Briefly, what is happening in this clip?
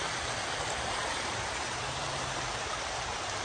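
Steady rushing of running water, like a stream.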